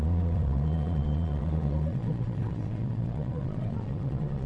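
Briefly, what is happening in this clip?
MAN E2866 straight-six natural-gas engine of a 2009 MAN 18.310 HOCL-NL city bus, heard from inside the bus while it drives, its note rising and falling with speed several times.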